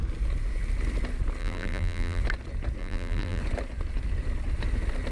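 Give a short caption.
Rapid, irregular knocking and tapping of a backpack part striking a GoPro's microphone, over a heavy low rumble of wind and jostling from a mountain bike riding a trail.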